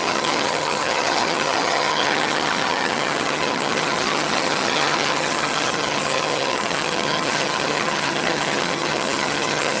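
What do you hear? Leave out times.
Freight train cars rolling steadily past close by: wheels clacking over the rail joints amid a continuous loud rumble, with a thin, steady squeal running over it.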